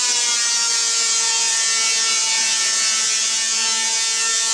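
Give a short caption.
Electric hand planer running continuously as it skins the deck of a foam surfboard blank down to thickness. A steady motor whine shifts in pitch a few times, under a hissing rush of foam being shaved off that comes and goes with the passes.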